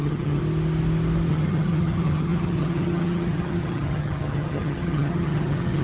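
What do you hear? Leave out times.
Saab 9-3 Viggen's built turbocharged four-cylinder engine pulling hard under acceleration, heard from inside the cabin.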